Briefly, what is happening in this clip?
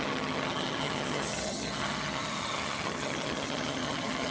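Cummins QSM11 six-cylinder marine diesel with a water-jacketed turbocharger running at about 1,400–1,500 rpm on a test stand.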